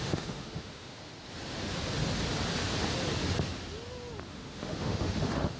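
Waterfall spray and rushing water pounding over a speed boat close under the Iguazu falls, with wind buffeting the microphone; the rush swells loudest in the middle. A few short rising-and-falling cries from people aboard break through.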